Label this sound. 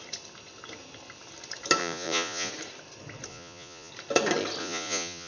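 spoon stirring pot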